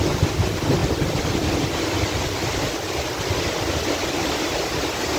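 Strong thunderstorm winds rushing steadily through the trees, with gusts buffeting the microphone.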